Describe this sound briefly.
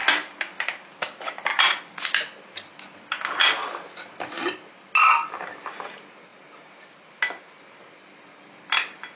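Kitchen clatter of dishes and cutlery being handled and set down on a granite counter: many irregular clinks and knocks, some sharp and loud, with short quiet gaps between them.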